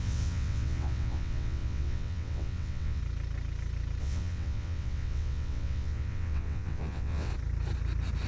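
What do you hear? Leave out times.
4WD vehicle's engine running as it creeps along a rough dirt track.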